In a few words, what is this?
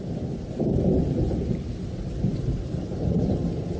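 thunder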